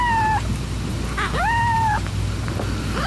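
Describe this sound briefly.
Newborn kitten mewing.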